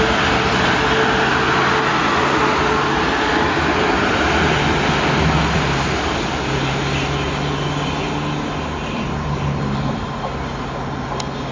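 South Western Railway Class 450 Desiro electric multiple units: one running along the platform with a steady rush and rumble of wheels on rail. About halfway through, a second one is heard approaching, quieter, with a steady low hum.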